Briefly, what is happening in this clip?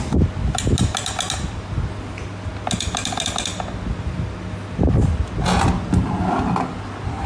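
Pedals of a two-pedal plastic foot switch pressed by hand, the built-in micro switches clicking in quick runs of several clicks, with a couple of dull thumps as the pedals are pushed down.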